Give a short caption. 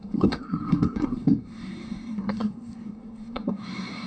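Mini lathe apron and its gear parts handled on a workbench: scattered light clicks and knocks of metal and plastic parts, with a few short stretches of rustling.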